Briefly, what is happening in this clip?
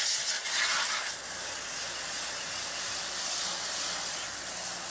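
A pressurised water jet from a copper-tube nozzle hissing steadily as it is sprayed into the fins of an aircon outdoor unit's condenser coil during cleaning.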